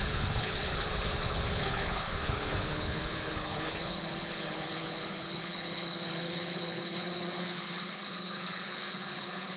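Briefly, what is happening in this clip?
JJRC X11 Scouter quadcopter drone's propellers whining as it flies its automatic circle, the pitch of the whine shifting as it goes round.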